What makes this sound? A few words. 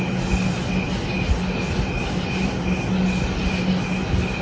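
room tone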